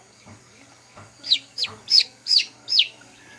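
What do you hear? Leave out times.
Day-old Rhode Island Red chicks peeping: scattered faint peeps throughout.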